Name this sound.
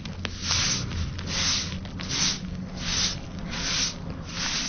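swishing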